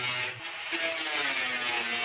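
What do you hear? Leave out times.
Corded electric drill boring through the sheet-steel floor pan to drill out spot welds, its motor pitch sagging and recovering as the bit bites.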